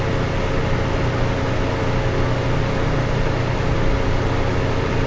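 Small desk fan running steadily: an even rush of air with a faint constant motor hum.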